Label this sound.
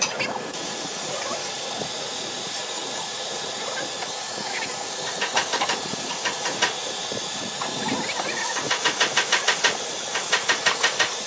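angle grinder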